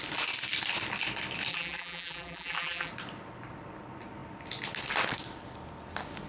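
Plastic wrapping on an L.O.L. Surprise toy ball crinkling as it is peeled and handled, in bursts for about three and a half seconds, then again briefly about four and a half seconds in.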